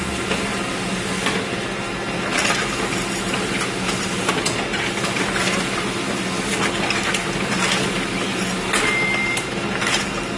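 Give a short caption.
HP LaserJet M2727nf laser multifunction printer running a five-copy job: a steady whir of motors and rollers with occasional clicks as sheets feed through.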